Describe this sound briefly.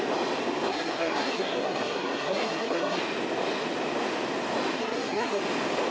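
R46 subway train pulling into an underground station, its wheels giving a steady loud rumble on the rails.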